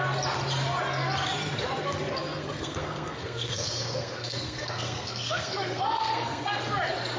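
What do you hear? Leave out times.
Live basketball play on a hardwood gym court: a basketball bouncing on the floor amid voices calling out from players and spectators, over a steady low hum.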